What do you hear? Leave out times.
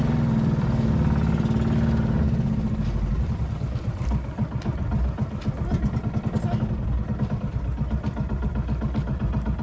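Outrigger boat's engine running as the boat moves across the water.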